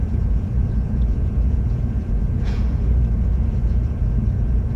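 Steady low hum of room noise, with a single faint click about two and a half seconds in.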